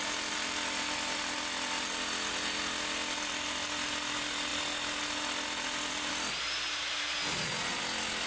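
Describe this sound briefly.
Hammer drill boring into a concrete footer, drilling holes for rebar dowels.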